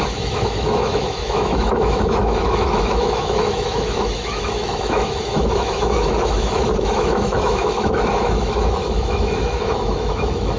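Peckett industrial steam locomotive running along the line, heard close from its coal bunker: a steady rumble and hiss, with a few sharp clicks.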